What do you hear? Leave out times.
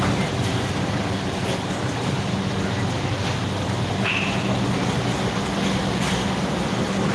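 Big-box store ambience with a steady low hum and faint background voices.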